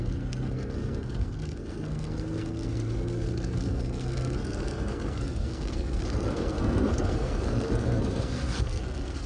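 A Jeep driving on a rain-soaked road, heard from inside the cab: a steady engine hum with tyre and road noise, its pitch drifting slightly. A louder rush of noise comes about six and a half seconds in.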